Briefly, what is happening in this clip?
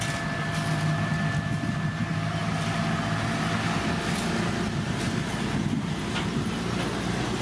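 Heavy diesel road-construction machinery running steadily.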